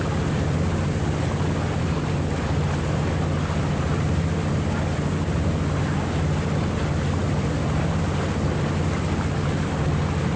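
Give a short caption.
A boat's engine running steadily under way, a constant low hum with an even rush of water and wind over it.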